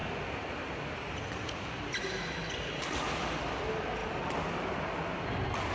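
Badminton rally: a string of sharp racket strikes on the shuttlecock at uneven intervals, the loudest about three and five and a half seconds in, each with a short ring of the hall behind it, over a steady noise of the hall.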